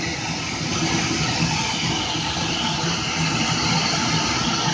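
Stationary 0-4-0 saddle tank steam locomotive standing at rest, with a steady hiss and a simmering, boiling sound of steam.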